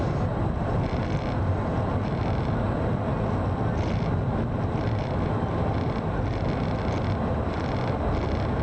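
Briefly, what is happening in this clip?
Steady road noise of a car driving on a snow-covered road, heard from inside the cabin: a low engine and tyre rumble with a constant hiss.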